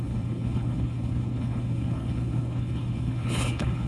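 Steady low hum of room tone. Near the end, a brief breath-like rush of noise, then a single sharp click.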